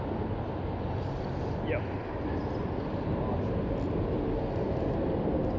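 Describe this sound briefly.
Steady rumble of road traffic crossing the bridge overhead.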